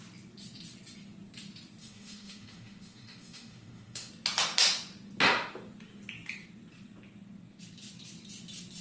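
Perfume atomizer spraying: a few quick hisses in a row about four and a half seconds in, then one louder spray about a second later.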